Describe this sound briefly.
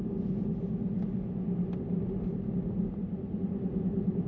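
Steady road noise inside a moving car's cabin: tyres rolling on asphalt with a constant low hum.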